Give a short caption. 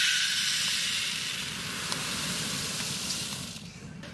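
A knife scraping scales off a large katla fish in quick strokes.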